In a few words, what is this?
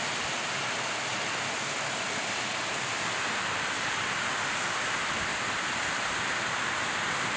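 ambient noise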